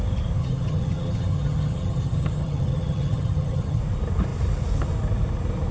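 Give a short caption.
Outdoor background noise.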